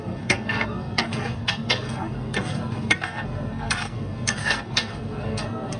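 Tava pulao masala sizzling on a large flat iron tava, with frequent irregular sharp clicks and scrapes of metal utensils on the griddle over a steady low hum.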